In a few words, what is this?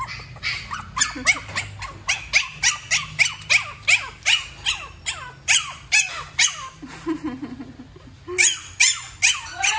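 dog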